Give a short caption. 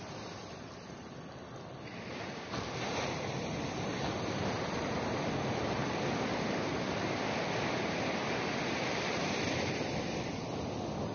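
Ocean surf breaking on a sandy beach and washing up the shore.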